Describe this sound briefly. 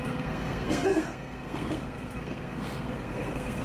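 Steady machine hum and hiss of a room's background noise.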